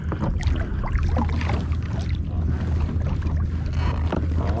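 Water sloshing and lapping against a plastic fishing kayak's hull, over a low steady rumble, with faint small ticks and one sharper tap about four seconds in.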